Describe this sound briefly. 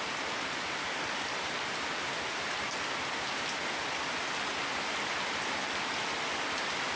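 Steady rain falling on leafy plants: an even, unbroken hiss.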